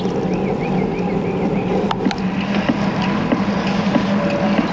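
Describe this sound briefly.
Steady wind and road noise from riding along a street.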